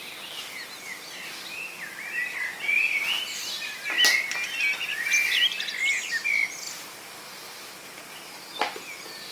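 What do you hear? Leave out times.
Male common blackbird singing.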